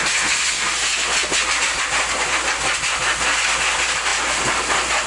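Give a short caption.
Pet grooming blower dryer running, a steady rush of air from its hose as it is played over a dog's coat.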